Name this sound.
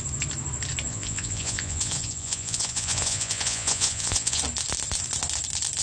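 mustard seeds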